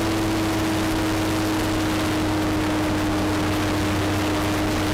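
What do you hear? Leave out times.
Hovercraft engine and propeller running under way, its reduction gearbox freshly repaired: a loud, steady drone over a rushing noise.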